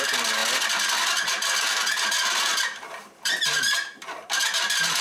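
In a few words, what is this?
pasta machine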